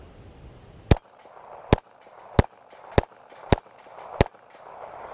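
Six pistol shots from a Walther CCP 9mm handgun, fired one at a time at a steady pace, roughly one every two-thirds of a second, starting about a second in.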